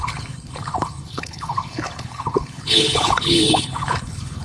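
Water trickling and splashing as a fine-mesh seine net is hauled by hand through shallow pond water. A faint chirp repeats about twice a second, and a louder sound rises briefly about three seconds in.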